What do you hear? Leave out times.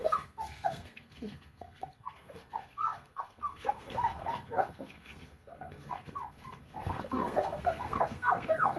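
A litter of 25-day-old Labrador Retriever puppies whimpering and squeaking, many short high calls that fall in pitch and overlap.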